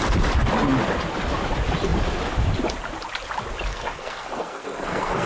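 Wind and water noise around a small boat at sea, with a few low thumps about half a second in.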